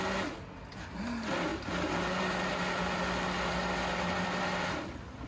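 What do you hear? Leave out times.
High-power countertop blender blending a coconut milk smoothie.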